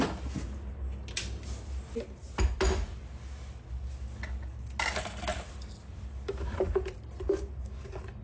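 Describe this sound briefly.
Clinks and knocks of a plastic blender jar set down on a wooden cutting board.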